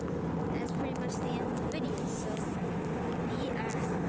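Steady drone of a jet airliner's engines and rushing air, heard inside the passenger cabin in flight, with voices talking over it now and then.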